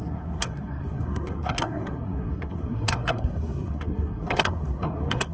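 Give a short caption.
Scattered sharp metallic clicks and taps of a wrench working the flare nut of a car's hard brake line as it is unscrewed, over a steady low hum.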